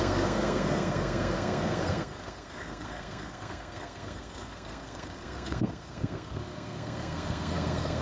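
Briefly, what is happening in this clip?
ACE 20-ton crane's diesel engine running.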